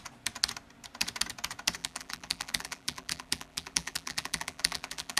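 Computer keyboard typing: a quick, uneven run of key clicks, several a second, that stops just before the end.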